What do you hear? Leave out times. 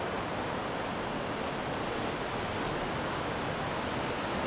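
Steady rushing noise of wind and sea, even and unbroken, with no distinct events.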